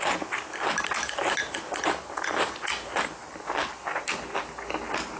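Chewing and biting of crunchy raw vegetables, close to the microphone: a quick, irregular run of crisp crunches, the loudest about two and a half seconds in.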